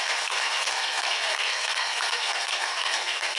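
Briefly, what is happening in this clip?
A large audience applauding: many people clapping in a dense, steady patter.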